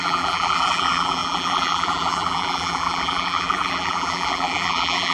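Steam jetting out of the ground from a fumarole vent with a steady, loud roar.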